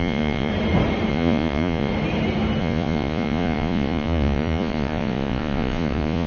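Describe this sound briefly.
SMRT metro train pulling into the platform and slowing to a stop. Its motor whine falls steadily in pitch as it slows.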